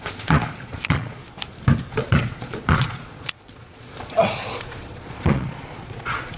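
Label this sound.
basketball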